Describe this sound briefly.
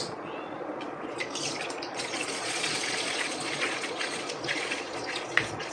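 Water pouring and splashing into a stainless steel pot from a small pump's plastic outlet tube, a steady splash that swells louder several times.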